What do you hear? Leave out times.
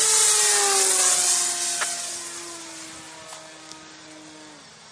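Electric motors of ParkZone RC model planes whining overhead, their pitch gliding up and down.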